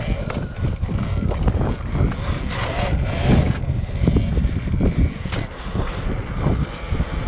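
Wind buffeting the microphone in an uneven low rumble while an Apollo RFN electric dirt bike is ridden along.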